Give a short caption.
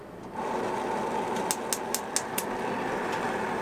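Propane gas hob being lit.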